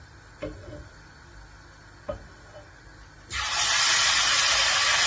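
A ladleful of tomato sauce poured into a frying pan of hot chili paste fried in onion oil, setting off a sudden loud sizzle about two-thirds of the way in that keeps going. Before it, only a couple of faint knocks.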